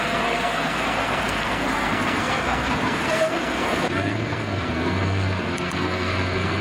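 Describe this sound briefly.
Motor-racing trackside din: engines running with indistinct talking over them.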